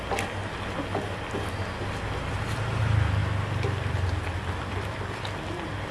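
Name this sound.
stove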